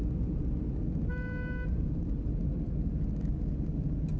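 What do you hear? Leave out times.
Car driving on a road, heard from inside the cabin: a steady engine and road rumble whose engine note drifts slowly up and down.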